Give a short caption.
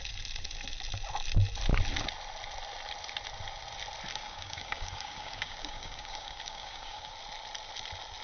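Underwater ambience picked up by a submerged camera.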